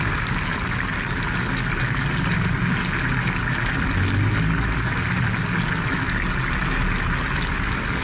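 Coconut-milk vegetable stew boiling in a pan with a steady bubbling, cooked down until the coconut milk starts to release its oil.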